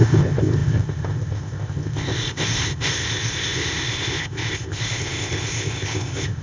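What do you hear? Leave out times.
Metal lathe running with a steady low hum as a cutting tool turns a spinning metal bar.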